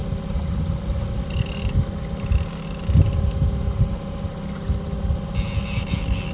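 Outboard motor running steadily at trolling speed, a constant drone, with wind gusting against the microphone.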